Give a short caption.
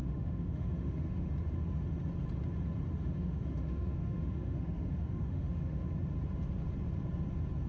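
Cabin noise of a Boeing 777-300ER at takeoff power, heard from a window seat over the wing. Its GE90-115B engines run with a heavy low rumble and a faint steady whine, from the takeoff roll into the climb after liftoff.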